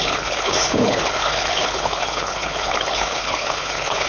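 Breaded chicken strips deep-frying in hot oil in a stainless pot: a faint, steady sizzle with small crackles and the odd light click.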